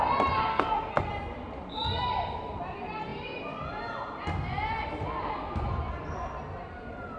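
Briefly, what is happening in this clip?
Indoor volleyball rally on a hardwood gym court: sneakers squeaking, the ball being struck, and players and spectators calling out.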